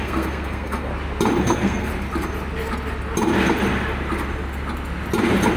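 Piling rig driving a precast concrete pile: a heavy hammer blow with a short metallic clatter about every two seconds, three times, over the rig's steady diesel engine hum.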